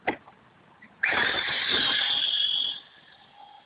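Maverick Scout RC truck's 27-turn electric motor and drivetrain running as the truck drives off across gravel: the sound comes in suddenly about a second in, holds steady and loud for under two seconds, then cuts off. A single short click comes just before.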